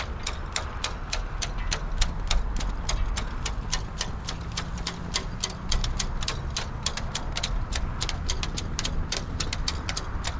wind at Portland Marina 9.12.11
sailing masts in wind at Marina
Dorset, UK, 19 December 2011, ~12:00